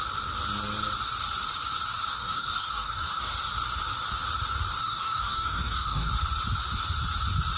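Brood X periodical cicadas chorusing in the trees: a dense, steady, high-pitched drone with no break. Low rumbles from wind or handling on the microphone come in during the second half.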